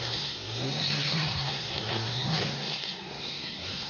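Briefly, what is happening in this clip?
Backpack petrol brush cutter running as it cuts grass, its engine pitch wavering up and down with the throttle.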